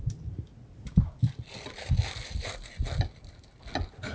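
Table knife sawing through the crisp toasted crust of a croque-monsieur on a plate: a crunching, crackling scrape with a few small knocks, starting about a second in.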